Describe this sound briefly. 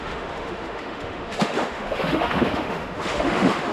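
Moving river water with a kayak paddling through it.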